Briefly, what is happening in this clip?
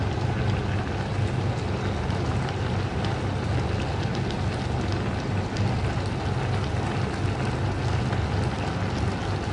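Vegetables and liquid simmering in a pan: a steady run of small bubbling crackles over a low, even hum.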